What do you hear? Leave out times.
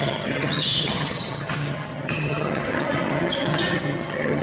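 Live basketball play in a large gymnasium: a basketball dribbling and bouncing on the hardwood floor, with sneaker squeaks and players calling out on the court.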